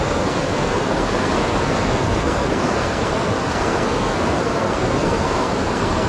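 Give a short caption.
Steady rush of flowing creek water.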